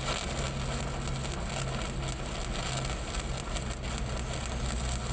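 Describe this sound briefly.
Stick (shielded metal arc) welding on a large pipe joint.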